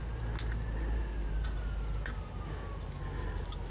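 A few faint, sharp metal clicks as a roller-chain connecting link and its pin are worked into place by hand, over a steady low hum. A faint thin tone drifts slightly up and then slowly down in pitch.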